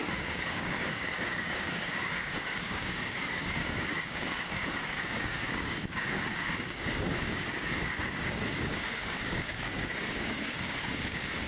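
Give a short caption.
Sled sliding fast over packed snow: a continuous loud scraping hiss with a low rumble, and a few light knocks.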